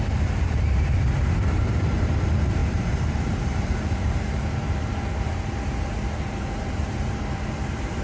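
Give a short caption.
Jet airliner engines.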